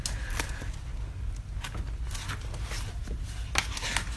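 Paper pages of a paperback guidebook being turned and flipped by hand: soft rustles with several light clicks scattered through.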